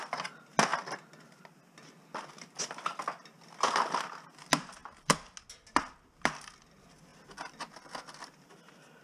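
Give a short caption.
Repeated hammer and bar blows on an aluminum extrusion lying on a concrete floor, knocking chunks of debris loose from it.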